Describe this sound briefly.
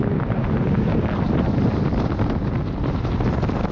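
Wind rushing and buffeting the microphone of a moving car, over the steady rumble of the car on the road.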